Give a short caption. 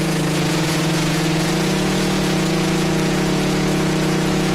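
Tarot 650 Sport quadcopter's brushless motors and propellers running with a steady, loud hum, picked up by the onboard camera.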